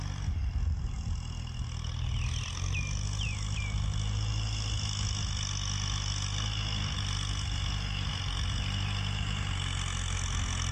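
Diesel farm tractor engine running steadily as it pulls a tillage implement through dry soil, with a few short high chirps about two and a half seconds in.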